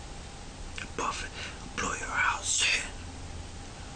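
A man whispering a few words under his breath, breathy and hissy, after a single sharp click about a second in.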